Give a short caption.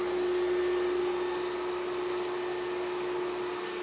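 Hoover Turbopower 3 U2880 upright vacuum cleaner running, a steady motor drone with a constant mid-pitched tone.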